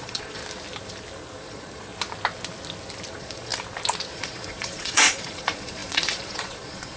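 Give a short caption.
Wet, clear slime packed with Orbeez water beads being squeezed and pressed by hands, giving faint squelching and crackling pops.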